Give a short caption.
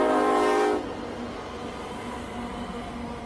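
Norfolk Southern diesel freight locomotive passing close by with its engine rumbling. Its horn sounds a short blast.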